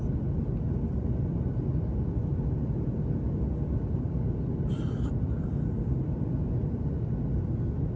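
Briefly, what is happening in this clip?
Steady cabin rumble of a Boeing 737 MAX 8 on final approach, heard from a window seat over the wing: airflow and its CFM LEAP-1B engines.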